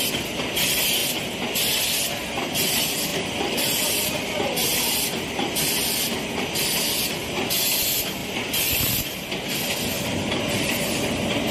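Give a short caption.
Milk-candy production line machinery running.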